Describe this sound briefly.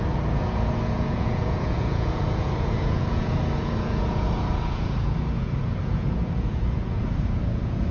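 Vehicle engines running steadily, a continuous low rumble with a steady hum, like traffic in a busy lot.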